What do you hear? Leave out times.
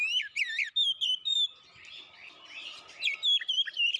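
Oriental magpie-robin (kacer) singing.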